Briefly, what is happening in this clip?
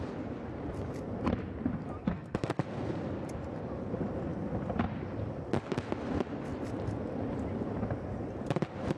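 Aerial fireworks shells bursting, a long irregular series of sharp bangs, some coming in quick volleys of several in a row.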